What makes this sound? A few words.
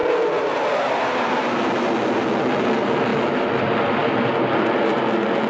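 jet engine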